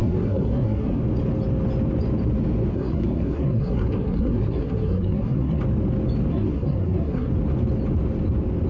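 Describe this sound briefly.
Loud, steady cabin rumble inside an Airbus A330-200 airliner, heard from a window seat.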